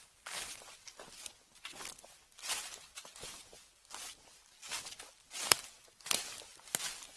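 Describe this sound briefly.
Footsteps of two people walking slowly over dry fallen leaves.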